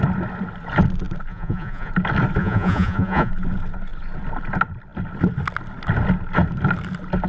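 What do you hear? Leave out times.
Choppy sea water slapping and splashing against a kayak's hull as it is paddled through surf, with wind buffeting the microphone and irregular bursts of spray. A faint steady high tone runs underneath.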